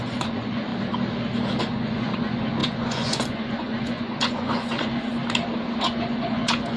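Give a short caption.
Close-up eating sounds: wet chewing, lip smacks and sucking clicks as chicken and rice are eaten by hand.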